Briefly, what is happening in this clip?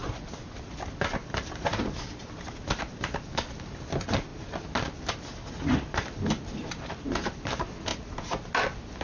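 Deck of oracle cards being shuffled and handled.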